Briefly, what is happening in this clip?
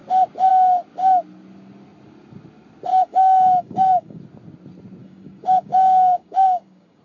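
Cupped-hand whistle blown to imitate a dove's coo: repeated three-note phrases on one steady pitch, a short note, a longer held note.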